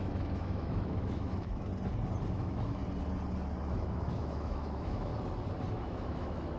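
Helicopter flying overhead: steady rotor and engine noise.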